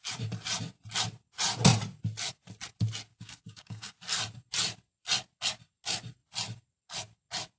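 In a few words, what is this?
scraping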